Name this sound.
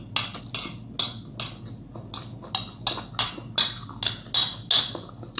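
cutlery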